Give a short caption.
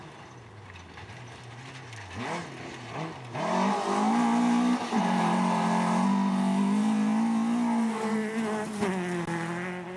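Rally car engines on a gravel stage, revving hard and rising and falling in pitch with gear changes as the cars pass.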